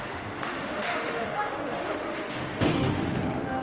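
Ice hockey play on an indoor rink: sharp knocks of sticks and puck against the ice and boards, the loudest a little before the end, over a steady hum of the arena and voices.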